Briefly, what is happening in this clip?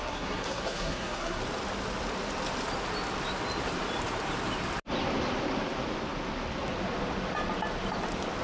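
Fast river water rushing over rocks: a steady noise throughout, with a few light clicks and taps.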